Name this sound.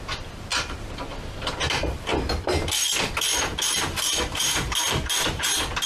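drill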